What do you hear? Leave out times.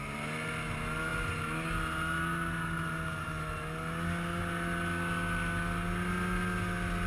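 Arctic Cat snowmobile engine running at speed under a rider. Its pitch dips and picks up again several times as the throttle eases and opens.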